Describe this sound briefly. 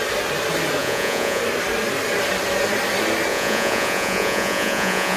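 Handheld hair dryer running steadily at a constant pitch, blow-drying hair.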